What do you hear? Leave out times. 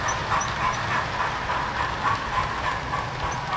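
Model railway train running along the track with the camera on board: a continuous rattle of small wheels with rapid, regular clicking over the rail joints and a steady whine underneath.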